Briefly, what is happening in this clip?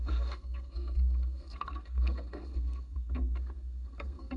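Clothing rustling, scraping and irregular knocks as a person leans into a Caterham's cockpit and handles the steering wheel close to the in-car camera, over a continuous low rumble.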